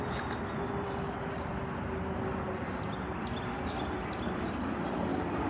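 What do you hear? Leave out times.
Distant jet airliner running: a steady rumble with a faint tone that slowly falls in pitch.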